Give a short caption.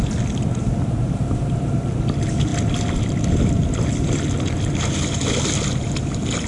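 Steady low rumble of creek water and wind on the camera microphone, with several brief splashes from a hooked steelhead thrashing at the surface.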